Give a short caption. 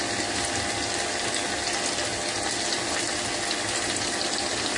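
Boneless chicken pieces in egg and cornflour batter deep-frying in sunflower oil in a kadai: a steady sizzle with scattered pops and crackles.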